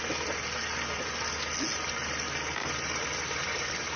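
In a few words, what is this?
motor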